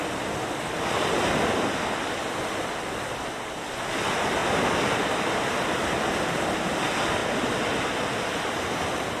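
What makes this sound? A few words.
ocean waves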